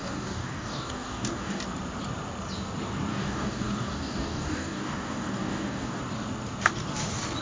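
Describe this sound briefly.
Garden ambience of insects chirping in a steady, high, pulsing trill, with a few sharp clicks of hand tools as the bonsai is wired and trimmed.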